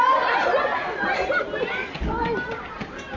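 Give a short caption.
Several young women's voices talking and calling out over each other, with a few short knocks among them.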